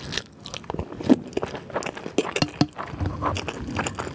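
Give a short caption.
Close-miked eating of stir-fried pork and kimchi.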